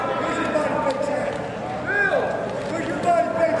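Men's voices talking, with no other clear sound standing out.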